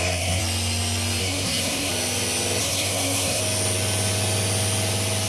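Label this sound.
electric motor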